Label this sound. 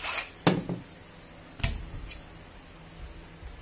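impact driver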